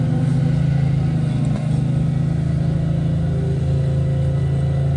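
Diesel engine of a Cat compact track loader running steadily as it brings in a bucketful of asphalt.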